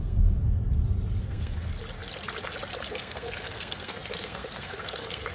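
Low road rumble from inside a moving car for about two seconds, then water pouring and trickling into a stone basin.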